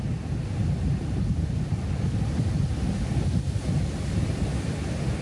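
Heavy surf breaking against a rocky shore: a steady low rumble with the hiss of foaming whitewater, and wind buffeting the microphone.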